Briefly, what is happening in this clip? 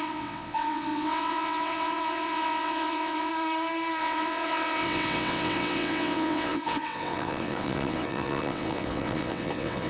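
Ex-Tremont & Gulf #30's steam hooter whistle blowing three long blasts with brief breaks between them as the locomotive approaches.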